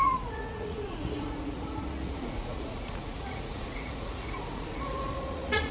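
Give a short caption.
Cats yowling in a face-off.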